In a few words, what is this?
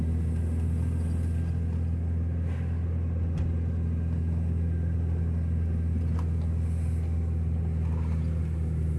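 car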